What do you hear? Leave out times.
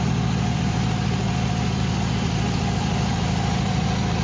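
An engine running steadily at an even, unchanging speed, a constant low hum.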